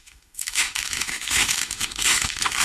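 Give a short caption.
A Pokémon TCG booster pack's foil wrapper being torn open and crinkled by hand.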